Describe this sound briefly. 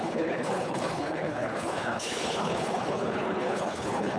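Badminton rackets striking a shuttlecock during rallies, sharp hits at irregular intervals that ring in a large echoing hall, over steady background voices.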